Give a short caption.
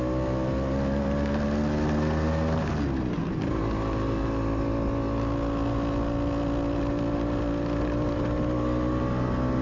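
Scooter engine running under way.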